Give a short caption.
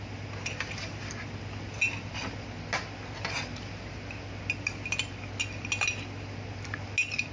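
Metal spoon clinking and scraping against a plate and a glass mug: scattered light clicks.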